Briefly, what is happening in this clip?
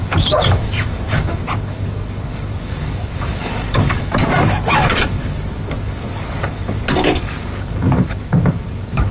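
An old wooden wardrobe being opened.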